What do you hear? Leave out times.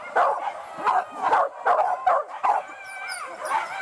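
A pack of hunting dogs barking without a break on a wild boar chase, many calls overlapping.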